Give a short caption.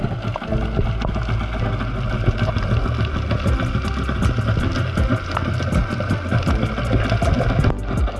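Underwater sound over a reef, picked up by a submerged camera: a steady low hum with many scattered sharp clicks throughout.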